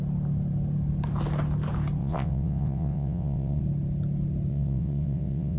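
Motorbikes running in the distance, a steady low engine drone, with a couple of faint clicks about one and two seconds in.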